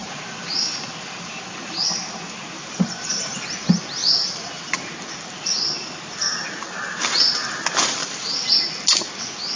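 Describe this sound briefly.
Wild birds calling.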